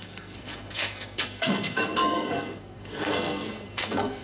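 A steel wrench and cheater pipe clanking and knocking as they are fitted and worked on a seized bolt on a combine, with a brief metallic ring about two seconds in.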